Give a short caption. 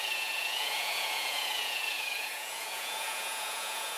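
Electric drill driving a Lenox 1 3/4-inch hole saw through a metal CNC end plate, the motor whining steadily as the saw cuts. The pitch wavers up and down as feed pressure changes.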